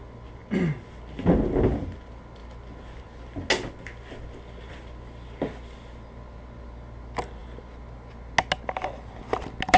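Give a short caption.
Camera handling noise as the camera is picked up and moved.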